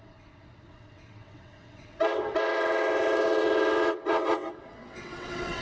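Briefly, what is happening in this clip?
Train horn sounding three blasts.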